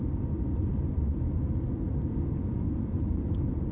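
Car driving on the open road, heard from inside the cabin: a steady low rumble of engine and tyre noise.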